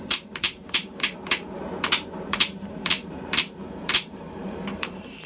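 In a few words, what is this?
hammer and grinder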